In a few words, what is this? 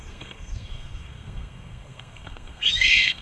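animal call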